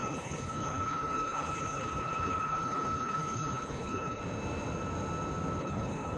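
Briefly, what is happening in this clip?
De Havilland Vampire FB.52's single Goblin turbojet running at taxi power, a steady high whine over a constant rushing jet noise.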